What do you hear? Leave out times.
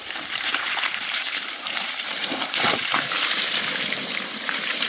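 Water trickling and pouring, with many small clicks and a couple of louder knocks.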